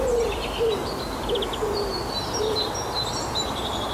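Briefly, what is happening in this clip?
Small songbirds chirping and singing in short high phrases and trills throughout.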